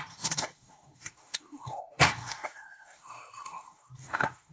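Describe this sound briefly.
A large knife chopping through a black scabbard fish on a cutting board.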